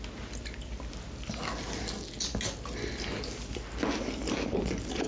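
Close-miked crunching and chewing of crispy fried chicken with a pickle slice and a cube of pickled radish: a run of sharp, crisp crunches, the loudest about four seconds in.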